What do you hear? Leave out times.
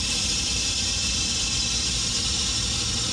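Steady outdoor background noise.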